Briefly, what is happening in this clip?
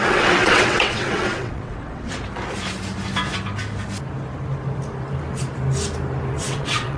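Stiff nylon brushes scrubbing a wet cast-iron Ford 390 FE engine block, in quick scratchy strokes, while it is washed with soap and water.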